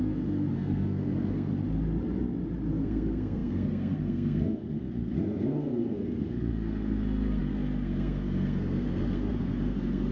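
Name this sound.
motorcycle engine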